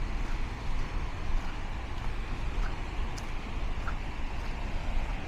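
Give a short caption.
Strong wind buffeting the microphone in a heavy, gusting rumble, over the hiss of small waves breaking along the shore.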